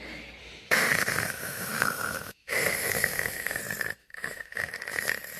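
Snoring: two long, loud snores starting about half a second in, followed by a run of shorter, choppier ones.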